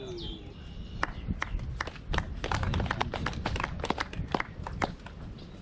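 A few people clapping: scattered, irregular handclaps lasting about four seconds, starting about half a second in.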